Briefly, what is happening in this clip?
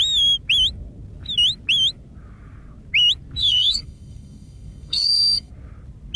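Handler's whistle commands to two working sheepdogs.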